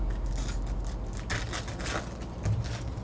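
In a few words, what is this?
card pack wrapper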